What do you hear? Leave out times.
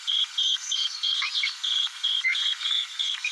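Common blackbird nestlings begging at the nest.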